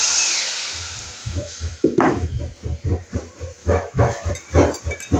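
Hand work on electrical wire: a string of short scrapes and clicks, a few a second, as wire strippers and fingers strip and twist copper heater wires, starting about one and a half seconds in after a fading hiss.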